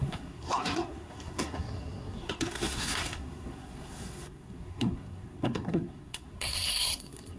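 Clicks and light clatter, as of utensils and containers being handled in a food-truck kitchen, scattered over a steady low hum, with a short burst of hiss about six and a half seconds in.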